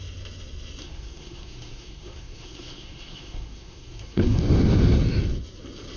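Electric welding arc crackling on the motorbike's frame: a sudden loud burst of crackle about four seconds in, lasting just over a second, against a faint background.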